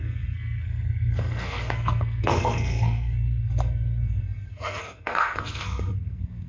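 Steel spoon scraping and clinking against the rim and side of a steel pot as lumps of thick batter are knocked off into milk, several separate clinks and scrapes. A low steady hum runs underneath and fades about five seconds in.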